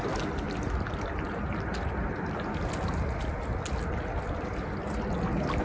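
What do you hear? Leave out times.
Small waves lapping and trickling against the rocks of a riverbank, with a few faint clicks.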